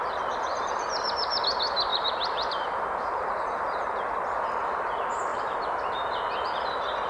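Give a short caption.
Mountain stream rushing steadily over rocks, with small songbirds singing high above the water.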